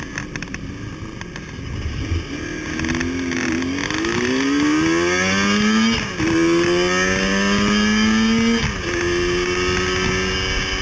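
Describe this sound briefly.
Motorcycle engine heard from the rider's seat: idling.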